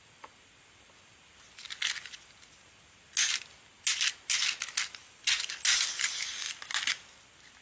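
A wooden match struck again and again against the side of a matchbox to light the stove: a faint scrape about one and a half seconds in, then a run of sharp rasping strikes, one near the end drawn out for about a second.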